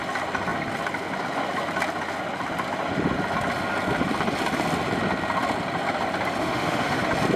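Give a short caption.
Kubota DC-70 combine harvester running steadily under load as it cuts rice: engine noise with the clatter of the cutting and threshing gear.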